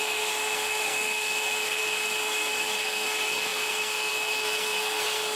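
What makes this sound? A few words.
router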